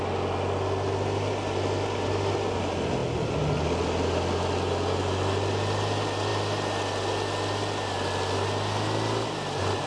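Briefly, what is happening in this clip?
An engine running steadily, its pitch stepping up and down several times as its speed changes.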